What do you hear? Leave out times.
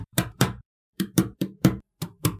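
Small magnetic steel balls clicking and snapping together in quick runs as they are pressed into place.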